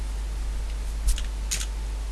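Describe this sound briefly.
Computer keyboard keystrokes, a handful of scattered clicks, over a low steady hum.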